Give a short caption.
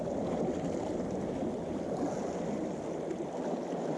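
Steady low rushing of wind and sea waves, with wind buffeting the microphone.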